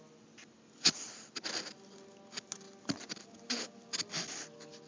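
A hand smearing glue from a caulking gun along the edge of an extruded foam board: a string of short, irregular rubbing and patting noises.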